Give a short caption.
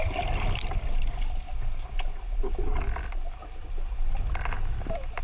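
Underwater sound picked up by an action camera in its waterproof housing: a steady low rumble of moving water with scattered clicks and knocks.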